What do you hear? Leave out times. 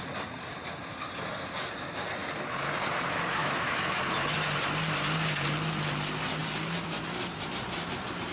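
Cars passing on a road.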